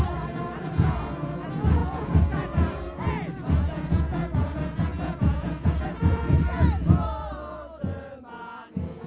Rue du Général de Gaulle, Zuydcoote, France - Carnaval de Zuycoot
Dans le cadre des festivités du Carnaval de Dunkerque
Bande (défilée) de Zuydcoot (Département du Nord)